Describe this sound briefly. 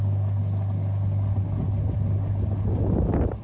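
Maytag Heritage top-load washing machine running with a steady motor hum.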